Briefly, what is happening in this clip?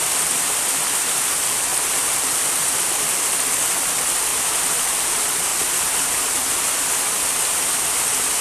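A small wild mountain stream rushing steadily: an even, hissing wash of water with no clear beat.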